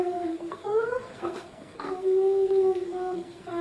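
A voice humming a tune in long held notes, with a few short upward slides between them.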